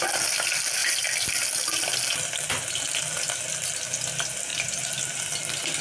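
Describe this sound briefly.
Chicken nuggets deep-frying in hot oil.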